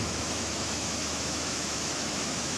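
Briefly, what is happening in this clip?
Wind buffeting the microphone over the steady rush of choppy sea and the ferry's bow wave breaking along the hull.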